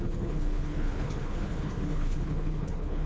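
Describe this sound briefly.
Truck's diesel engine running at low speed, heard from inside the cab as the truck moves slowly through a turn.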